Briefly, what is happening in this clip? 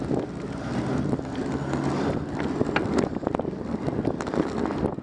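Wind and road noise on a bicycle-mounted camera's microphone as the bike rides along a street, with a constant light rattling.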